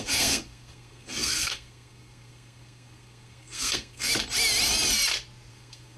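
Cordless drill run in several short trigger bursts, its motor speeding up and slowing so the whine rises and falls, the longest burst lasting about a second. A sharp knock sounds near the end.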